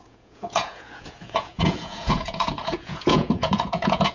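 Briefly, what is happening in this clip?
Small hand screwdriver driving brass screws into a wooden frame: a run of light ticks and creaks.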